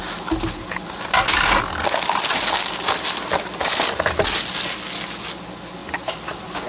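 Plastic shrink wrap on a sealed trading-card box crinkling and tearing as gloved hands pull it off, in irregular bursts.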